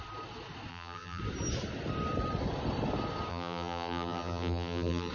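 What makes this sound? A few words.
truck backup alarm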